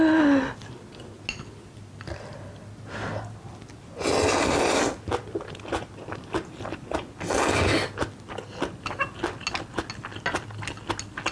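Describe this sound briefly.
Close-miked eating.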